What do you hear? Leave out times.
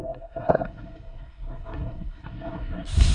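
River water sloshing and splashing around a wading swimmer.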